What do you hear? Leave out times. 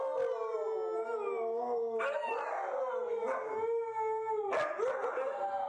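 Huskies howling together: long, wavering howls from several dogs at once, overlapping at different pitches.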